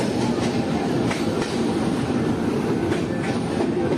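Passenger train running into a station at speed, heard from on board: a steady, loud rumble of wheels on rail with a few sharp clacks as the wheels cross rail joints.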